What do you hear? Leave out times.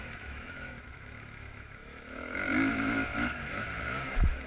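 2015 Honda CRF450R's single-cylinder four-stroke engine being ridden hard, its note rising and falling through repeated bursts of throttle.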